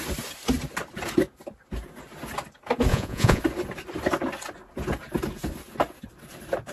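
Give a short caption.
Rummaging and handling of objects: irregular knocks, clicks and rustling.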